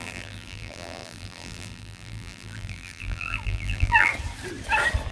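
Black and Tan Coonhound puppy giving faint short whines and yips while it plays, starting about three seconds in, the last two falling in pitch.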